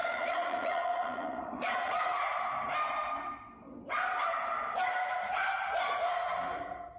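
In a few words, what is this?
dog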